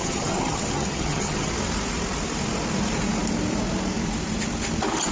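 Steady workshop background noise with a faint low hum, then about five seconds in a short clatter of a few sharp metallic clinks as the brake servo's steel coil springs are handled and knock together.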